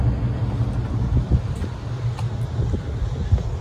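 Outdoor street ambience: a steady low rumble of wind on the microphone, with traffic noise.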